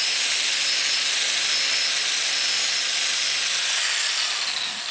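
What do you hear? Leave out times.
Electric angle grinder running under load, its brush attachment scrubbing rust and grime off a sheet-metal drill press gearbox cover.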